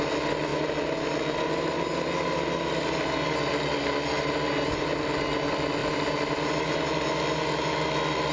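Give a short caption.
Quadcopter's electric motors and propellers whirring steadily, picked up by the GoPro mounted on the craft.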